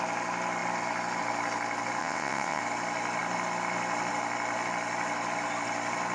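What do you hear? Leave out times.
Lamborghini Huracán's 5.2-litre V10 idling through its quad exhaust tips, a steady deep note that shifts a little in tone a few times.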